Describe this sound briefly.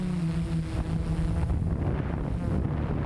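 Quadcopter's electric motors and propellers buzzing close to the on-board camera, the pitch stepping up and down several times, with wind rushing across the microphone at times.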